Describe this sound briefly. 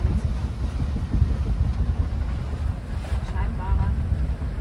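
Wind rumbling steadily on the microphone and water rushing along the hull of a sailing yacht under way in a fresh breeze of about 17 knots.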